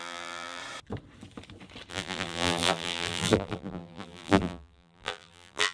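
A shop vacuum runs with a steady whine for about a second. It stops abruptly, and then comes a run of sharp knocks and rustling as tools and a cardboard-boxed heat gun are handled and set down on a wooden workbench.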